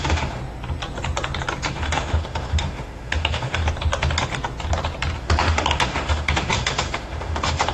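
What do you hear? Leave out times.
Typing on a computer keyboard, faint, in several quick runs of keystrokes with short pauses between them.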